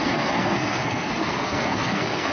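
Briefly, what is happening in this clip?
Shallow mountain stream running over rocks, a steady rushing and gurgling of water.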